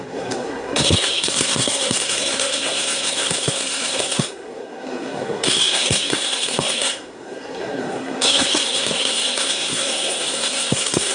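MIG welder arc crackling and hissing in runs of a few seconds, stopping three times for about a second between welds.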